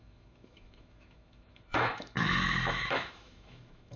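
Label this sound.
cough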